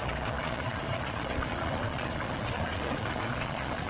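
Steady low background noise with a faint even hum, no distinct events.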